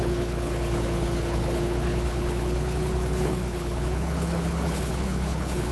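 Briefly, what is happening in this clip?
Wheeled excavator's diesel engine running steadily under load, with a steady whine over it, as the bucket digs soil out of a well pit and dumps it.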